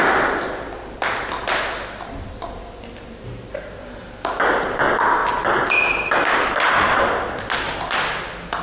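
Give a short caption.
Table tennis ball being struck by rackets and bouncing on the table.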